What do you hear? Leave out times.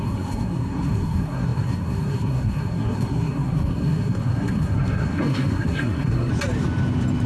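Steady low hum of an airliner cabin's air system during boarding, with a few sharp clicks and the murmur of passengers in the background.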